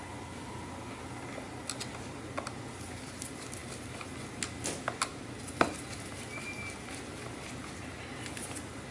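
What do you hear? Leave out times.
Scattered small clicks and taps of a screwdriver and gloved fingers working on a laptop's parts and aluminium case.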